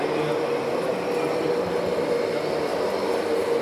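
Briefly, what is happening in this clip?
A steady mechanical hum with one constant pitch, holding level throughout, under a low murmur of voices.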